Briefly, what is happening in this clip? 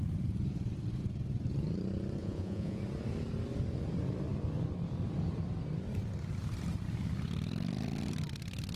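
A procession of cruiser motorcycles riding past one after another: a continuous deep engine rumble, with each bike's engine note swelling and sweeping in pitch as it revs and passes close by.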